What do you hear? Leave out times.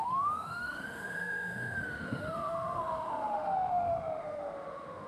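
Fire engine's siren winding slowly down in pitch over the truck's diesel engine.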